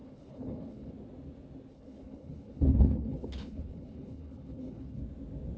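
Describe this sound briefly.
Thunder rolling in several waves of low rumble.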